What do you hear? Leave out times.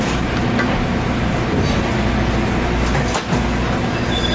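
Running noise inside a 50-series passenger coach on the move: a steady low rumble of wheels on the rails.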